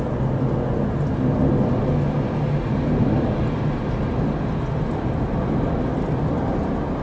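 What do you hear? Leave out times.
A steady sleep-noise track: an even, deep hiss with most of its weight in the low end and little treble.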